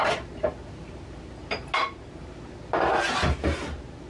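Dishes and cutlery clinking and clattering during hand dish-washing: a few sharp clinks in the first two seconds, then a longer clatter about three seconds in.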